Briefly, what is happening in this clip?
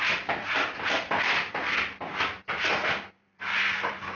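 Wallpaper brush swept quickly back and forth over freshly pasted wallpaper to smooth it onto the wall: a long run of scratchy brushing strokes.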